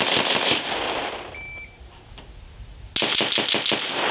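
Rifle fired in fast strings of shots. The first string runs through about the first second and trails off in echo. A short faint beep comes about one and a half seconds in, then a second quick string of about seven shots a little after three seconds in.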